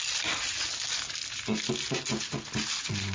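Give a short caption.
Small plastic packaging crinkling and crackling as a miniature toy is handled and unwrapped.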